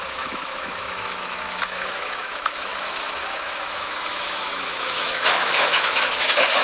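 Heavy machinery working: the diesel engine of a large LiuGong crawler excavator running as it loads a dump truck, a steady noise that grows louder about five and a half seconds in.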